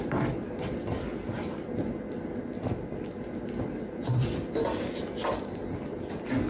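Barbecue sauce simmering in a pan as it reduces, with a utensil knocking and scraping against the pan several times.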